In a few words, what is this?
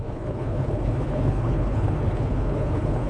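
motor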